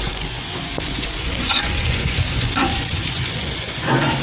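Wagyu steaks sizzling on a charcoal grill's grate: a steady frying hiss with a sharp pop about a second in.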